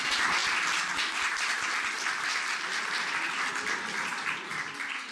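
A group of people applauding: a few separate claps just before it begins, then steady clapping from many hands that thins out and stops just before the end.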